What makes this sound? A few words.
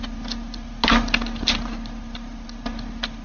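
computer mouse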